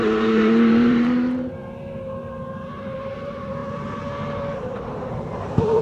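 Rally car engine held at a steady note as the car drives away on a dirt track, cutting off abruptly about one and a half seconds in. A quieter, more distant car engine follows with a steady note, then grows louder again near the end as a car approaches.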